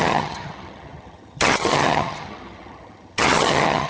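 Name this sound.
shotgun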